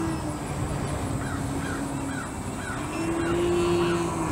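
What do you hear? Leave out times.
Electric motor and propeller of a distant RC aerobatic airplane in flight, a low drone whose pitch rises and falls with the throttle.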